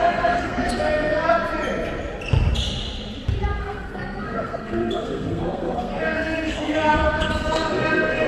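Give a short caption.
A handball game in a reverberant sports hall: a ball bounces on the wooden floor and players and coaches shout indistinctly.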